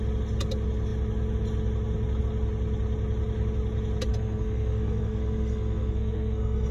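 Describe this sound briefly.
Concrete mixer truck's diesel engine idling steadily.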